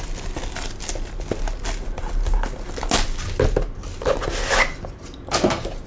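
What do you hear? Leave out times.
Plastic shrink-wrap torn and crinkled off a sealed trading card box, with scattered crackles and handling of the box as it is opened.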